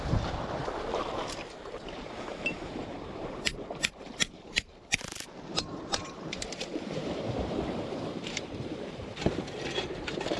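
Sea waves washing against a rocky shore, with wind on the microphone. A run of sharp clicks and knocks comes about halfway through and again near the end.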